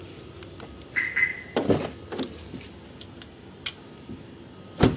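A Maruti Suzuki Baleno's car door being handled: scattered clicks and knocks with a brief squeak, a few thumps around two seconds in, and a single louder thump about five seconds in.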